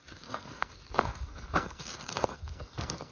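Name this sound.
footsteps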